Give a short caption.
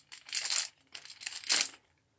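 Plastic packaging being handled and pulled open.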